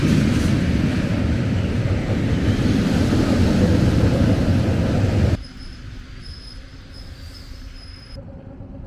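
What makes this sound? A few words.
vehicle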